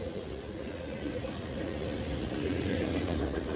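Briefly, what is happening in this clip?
Freight train cars rolling past close by.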